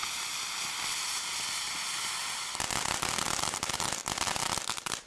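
A Crackling Bird firework caught in foliage and burning in place instead of flying. Its charge hisses steadily for about three seconds, then breaks into a dense spell of crackling that cuts off abruptly just before the end.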